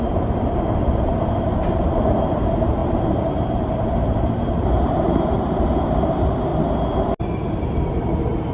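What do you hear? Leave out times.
Electric train of the CPTM Expresso Aeroporto heard from inside the carriage while running: a steady rumble of wheels on track, with a whine that climbs slowly in pitch as the train gains speed.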